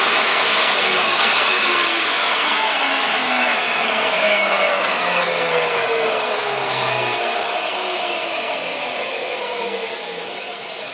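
Chicago Electric benchtop table saw running through a rip cut on a thin strip of wood, then switched off about a second in. Its whine falls slowly in pitch and fades as the blade winds down.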